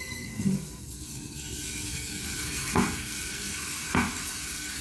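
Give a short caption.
Kitchen knife cutting soft boiled tofu on a plastic cutting board.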